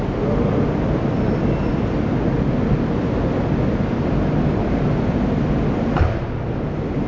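Moscow Metro 'Moskva' train standing at the platform with its doors closed, giving a steady hum from its running equipment over station noise. A single sharp knock comes about five and a half seconds in.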